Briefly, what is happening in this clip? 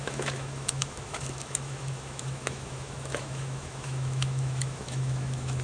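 Wood campfire crackling under a grill grate, with scattered sharp pops, over a low steady hum.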